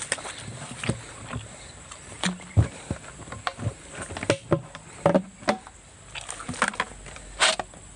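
Irregular sharp knocks, clicks and rustles from handling PVC-pipe eel traps and a plastic bucket over dry grass, as eels are taken from a trap into the bucket.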